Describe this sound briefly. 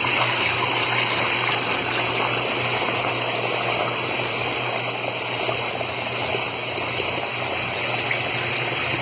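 Small garden-pond waterfall running, a steady trickle and splash of water.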